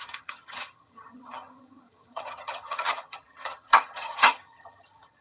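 Kitchen handling noises: a plastic packet of breading rustling and crinkling, with dishes clattering. Two sharp knocks about three and a half seconds in, half a second apart, are the loudest.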